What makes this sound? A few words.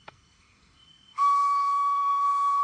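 steam whistle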